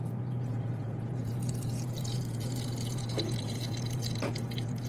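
Gasoline pouring from a metal can into a small translucent plastic fuel tank, a steady trickle of liquid, with a short click about four and a half seconds in.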